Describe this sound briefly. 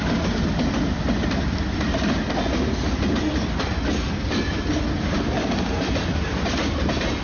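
Norfolk Southern freight train's hopper and gondola cars rolling past close by: a steady loud rumble of steel wheels on rail, with a continuous clickety-clack of wheels over rail joints.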